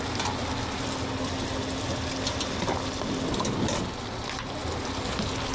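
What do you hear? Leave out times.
Busy commercial kitchen background: a steady rush of noise with scattered clinks and knocks.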